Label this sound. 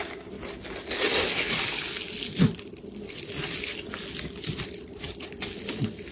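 plastic wrap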